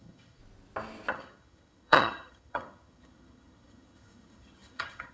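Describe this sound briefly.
Handling knocks on a wooden workbench: a few short knocks, the loudest a sharp clink with a brief metallic ring, from the steel tomahawk head and its wooden handle being set down.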